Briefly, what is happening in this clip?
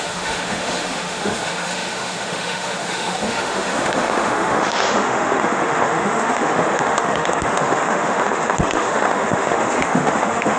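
Steady rain falling, with occasional sharp taps.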